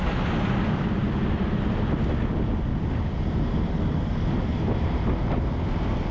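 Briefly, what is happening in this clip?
Steady rush of wind on the microphone of a camera riding along a street, mixed with road and traffic noise, swelling a few times as the noise rises and falls.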